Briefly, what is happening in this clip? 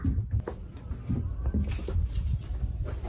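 Chickens clucking and a rooster crowing in the background, over knocks and clicks of household things being moved.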